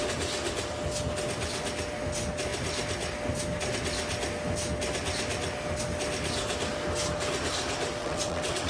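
Automatic corrugated-box folder gluer stitcher running: a steady mechanical clatter with rapid, repeated clicks over a steady hum.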